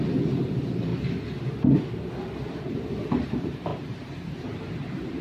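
One sharp, loud knock about one and a half seconds in, then two faint taps, over low rustling as someone moves about a room.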